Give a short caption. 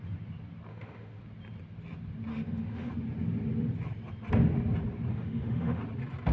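Handling noise while colouring with felt-tip sketch pens on paper on a clipboard.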